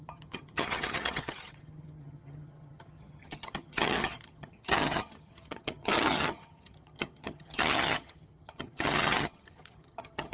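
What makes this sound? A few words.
impact wrench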